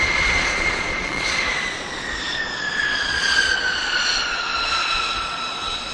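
Turbofan engines of a B-2 Spirit stealth bomber (four GE F118 engines) running at low power as it taxis: a steady rushing with a high whine that, about one and a half seconds in, begins slowly falling in pitch.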